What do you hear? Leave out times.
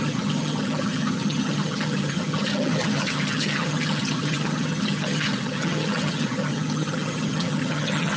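Shallow rocky stream trickling steadily over stones.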